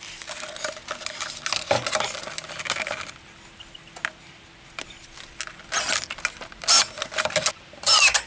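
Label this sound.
power drill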